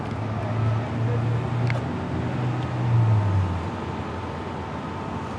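A motor vehicle engine running close by, a low hum that swells and then fades out about three and a half seconds in, with a faint steady whine underneath and a single click about one and a half seconds in.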